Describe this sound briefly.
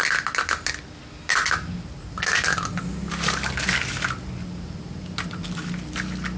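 Bubble wrap rustling and small plastic toy figures clicking against one another as hands sort through a pile of them, in short scattered bursts.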